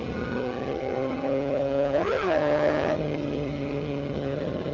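Sport motorcycle engine running at steady cruising revs, its pitch sagging slowly, with one quick throttle blip about one and a half seconds in where the pitch shoots up and drops straight back, along with a short burst of rushing noise.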